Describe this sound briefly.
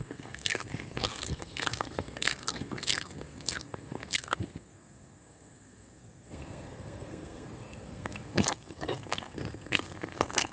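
Close-up chewing of a mouthful of chicken biryani.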